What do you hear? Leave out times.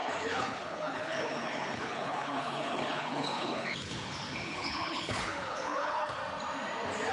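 Basketballs bouncing on a hardwood gym floor, with indistinct voices, echoing in a large gym.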